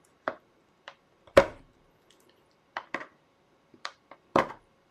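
Clips on the back of a picture frame being pushed down with a small hand tool: a series of about eight short, sharp clicks and knocks at uneven intervals, the loudest about one and a half seconds in and another near the end.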